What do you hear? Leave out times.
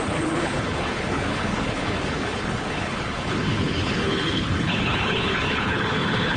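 Road traffic running steadily, with vehicle horns honking several times.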